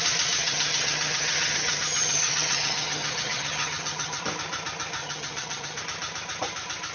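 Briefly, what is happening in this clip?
Stationary single-cylinder diesel engine running with a steady chug.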